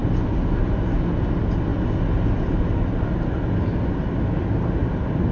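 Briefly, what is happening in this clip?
Airliner cabin noise on approach: a steady low rumble of the jet engines and rushing air, heard inside the cabin.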